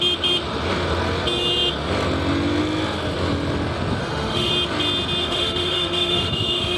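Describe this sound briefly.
Motorcycle horn held down.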